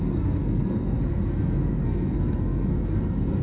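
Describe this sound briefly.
Airbus A320's jet engines and rushing air heard inside the cabin during the climb after takeoff.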